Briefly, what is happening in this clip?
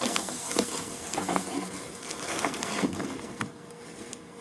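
Hands working inside a pickup's steel door shell, sliding a plastic door-lock rod clip into place.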